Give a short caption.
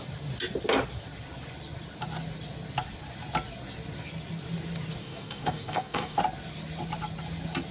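Hands handling parts in an engine bay: scattered clicks, taps and knocks of plastic and metal parts being moved and fitted.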